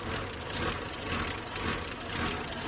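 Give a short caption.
1987 Acura Legend's 2.5-litre 24-valve V6 idling with the hood open.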